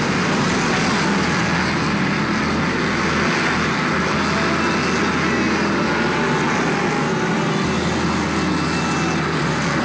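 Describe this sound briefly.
Stock cars racing around a short oval track, their engines loud and steady as the pack runs past.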